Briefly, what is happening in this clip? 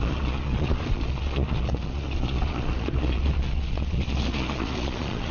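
Wind buffeting a GoPro microphone as a Santa Cruz Nomad full-suspension mountain bike rolls down a dirt singletrack, with a steady low rumble of tyres and wind. Frequent short clicks and rattles come from the bike over the bumpy trail.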